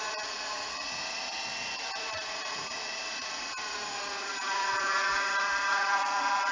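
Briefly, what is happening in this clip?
Dremel rotary tool running with a polishing bit pressed against a metal soap-dispenser pump spout: a steady high motor whine.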